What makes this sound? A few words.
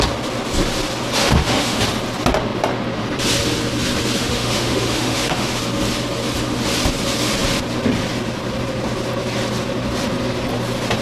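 kitchen prep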